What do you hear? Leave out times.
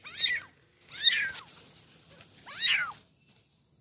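Very young kitten, about a month old, mewing.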